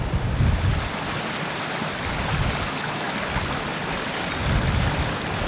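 Rushing water of a small stream tumbling over rocks, a steady hiss, with wind buffeting the microphone in low gusts at the start and again near the end.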